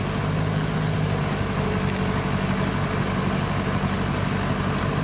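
Diesel engines of an excavator and Kubota combine harvesters idling, a steady low hum with no revving.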